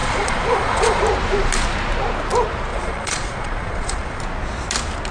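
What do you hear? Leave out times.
Outdoor night ambience: a steady hiss over a low hum.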